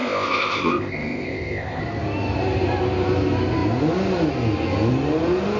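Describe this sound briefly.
Yamaha sport bike engine revving up and down over and over during a stunt run.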